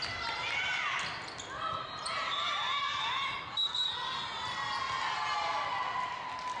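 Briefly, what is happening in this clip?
Volleyball being played in a large, echoing hall: players calling and spectators talking, with a few sharp slaps of the ball on hands and floor.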